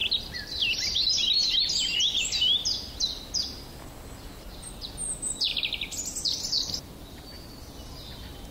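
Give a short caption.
Small birds twittering in bouts, a rapid chatter of short high chirps with brief lulls.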